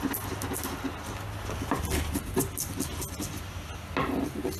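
Wood chisel scraping and prying under the edge of a thin veneered plywood speaker grille frame to free it from plastic: light scratchy ticking, with sharper clicks about two seconds in and just after four seconds.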